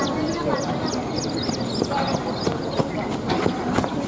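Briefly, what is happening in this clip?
Open-air ambience of distant voices.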